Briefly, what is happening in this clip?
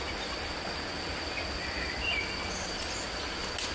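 Forest ambience.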